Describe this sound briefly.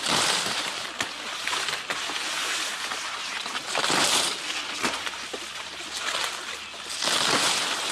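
A knife chopping sugarcane stalks in sharp single strikes, mixed with a handful of longer swishes of cane leaves rustling.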